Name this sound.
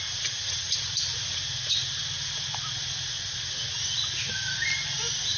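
dry leaves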